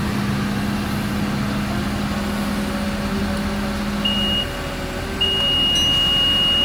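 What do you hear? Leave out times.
Magni HTH 16.10 telehandler's diesel engine running under load while its hydraulics lift a 16-tonne load of concrete blocks on the forks and raise the boom.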